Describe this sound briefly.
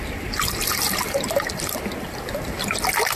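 Water trickling and splashing in about eight irregular short swishes, over a steady low rumble.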